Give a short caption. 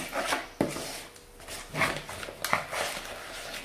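Metal spoons clinking and scraping against each other and against the paper cupcake cases as cake batter is scooped up and pushed off into the cases: irregular sharp clicks.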